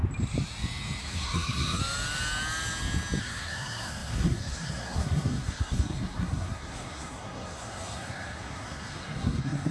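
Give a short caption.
Radio-controlled model biplane's motor throttling up for takeoff.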